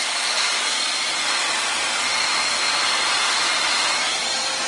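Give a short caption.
Handheld hair dryer blowing steadily, a loud rush of air with a faint high whine, as it dries wet hair through a vent brush.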